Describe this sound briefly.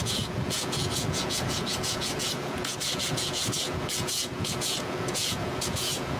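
Sanding block rubbed back and forth over a chipboard box in quick, repeated strokes, sanding back a dried coat of antiquing cream.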